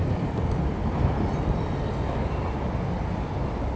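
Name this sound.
road noise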